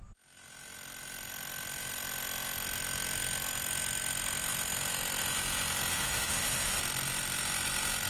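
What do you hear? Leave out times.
Milwaukee M18 cordless SDS-Max rotary hammer with a ground-rod driver attachment hammering a 10-foot copper ground rod into the ground.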